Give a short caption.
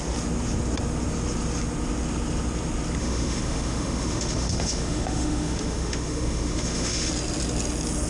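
A steady low mechanical rumble with a constant hum, broken by a few light knocks.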